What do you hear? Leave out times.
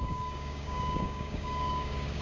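Warning alarm on a JLG 150HAX boom lift beeping on and off at one steady pitch, over the steady low drone of the lift's engine.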